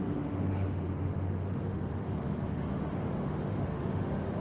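Steady low mechanical drone of a running motor, with an even hiss over it.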